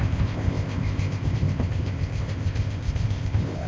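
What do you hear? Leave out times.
V8 engines of classic American muscle cars rumbling at low revs as the cars drive slowly past.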